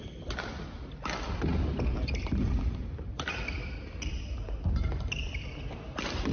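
Badminton-hall court sounds: scattered sharp racket-on-shuttlecock hits and thuds of feet on a wooden floor, with brief high shoe squeaks.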